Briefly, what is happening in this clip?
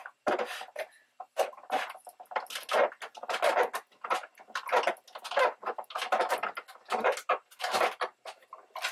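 Rustling and shuffling of paper and craft supplies being handled, in quick irregular bursts.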